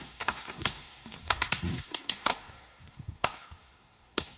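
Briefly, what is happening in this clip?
Hatchets chopping into a dead, dry tree branch.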